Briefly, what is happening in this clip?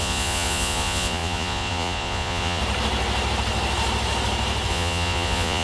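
Diesel-powered band sawmill running, its blade cutting a teak plank: a steady high whine over the engine's low drone.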